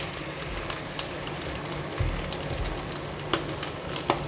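Teriyaki sauce thinned with water sizzling and crackling in a hot non-stick wok, the heat just switched off, as a silicone spatula stirs through it. A steady crackly hiss, with a couple of sharper clicks in the second half.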